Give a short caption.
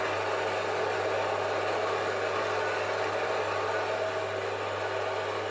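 Horizontal metal-cutting bandsaw running steadily, its blade cutting through a small steel flat bar at a 45-degree angle, with a low motor hum underneath.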